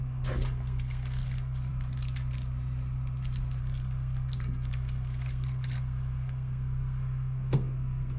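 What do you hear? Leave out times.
Small metal turbo parts and hand tools clinking and clicking on a wooden workbench as a K24 turbocharger is reassembled.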